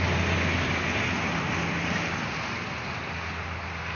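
Water pouring steadily into a concrete holding tank, a constant rushing hiss with a steady low hum underneath.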